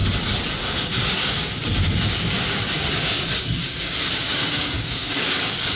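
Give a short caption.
Heavy rain and strong tornado winds: a dense, steady rush of noise, with gusts buffeting the microphone now and then.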